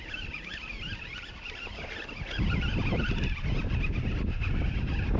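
Strong wind buffeting the microphone, a low rumble that turns much louder about two and a half seconds in. Before that a thin, wavering high-pitched whine sits over it.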